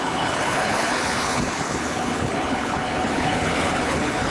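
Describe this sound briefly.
Japanese railway level-crossing alarm ringing steadily while an electric train passes over the crossing.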